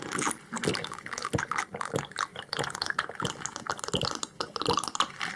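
Close-up drinking of sparkling water mixed with passion fruit purée: a quick crackle of small wet clicks, with several louder swallows spaced through it, the last and strongest just before she stops.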